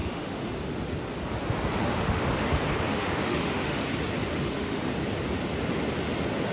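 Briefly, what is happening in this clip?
Ocean surf: a steady rush of waves breaking and washing in, swelling and easing.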